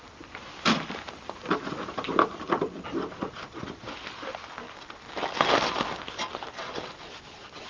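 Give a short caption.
Scattered clicks, taps and short brushing rubs as a brush is dipped in a bowl of liquid finish and worked onto a wooden board.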